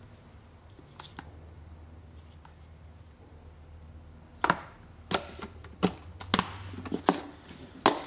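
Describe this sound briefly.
Hands handling a small hard plastic gun case.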